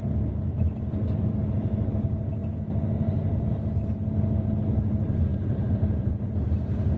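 Intercity bus cabin noise while driving on the highway: a steady low rumble of engine and tyres, with a faint steady hum over it.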